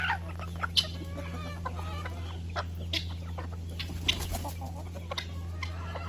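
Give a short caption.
Domestic chickens clucking, with short sharp calls from the flock scattered through, over a steady low hum.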